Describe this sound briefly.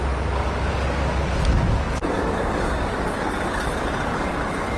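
Heavy vehicles running in a snowbound street: the engines of tow trucks and a stuck city bus make a steady low rumble, with wind gusting on the microphone in blizzard conditions.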